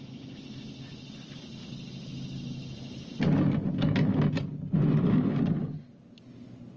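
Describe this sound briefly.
Sharp metallic clicks, some single and some in quick runs, as a wrench works the oil drain bolt in the motorcycle's oil pan.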